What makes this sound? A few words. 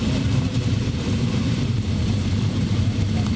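motorcycle engine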